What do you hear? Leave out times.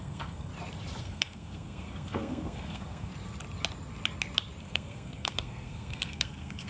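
A cat crunching dry kibble.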